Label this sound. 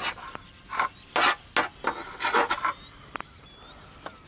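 knife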